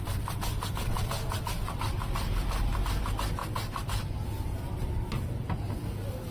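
Potato pushed back and forth over a julienne mandoline slicer, about three scraping strokes a second, stopping about four seconds in; a single knock follows.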